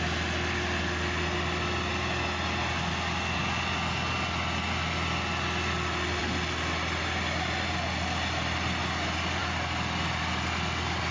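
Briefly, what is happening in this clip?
Massey Ferguson 375 tractor's four-cylinder diesel engine running loudly at a steady, even speed.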